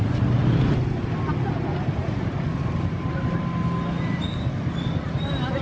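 Road traffic: a steady low rumble of passing motorcycles and cars.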